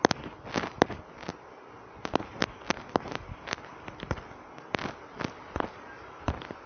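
Irregular sharp cracks, about two a second, each with a short smeared tail.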